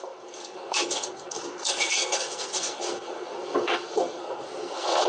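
Hand tools being handled: a few sharp clicks and light knocks spread out, with some scraping between them.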